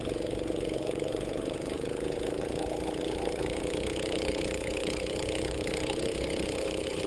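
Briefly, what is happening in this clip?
Go-kart's small petrol engine running hard, its pitch rising and falling with the throttle through the corners.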